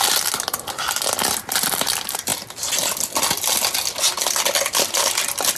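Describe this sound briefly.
Plastic wrapping from a pack of trading cards crinkling and rustling in the hands, in irregular small crackles.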